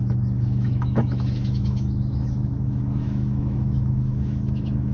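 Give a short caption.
Small birds chirping now and then over a steady low hum.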